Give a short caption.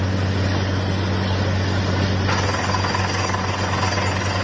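Truck-mounted borewell drilling rig running while it drills: a loud, steady mechanical din over the low drone of the rig's engine.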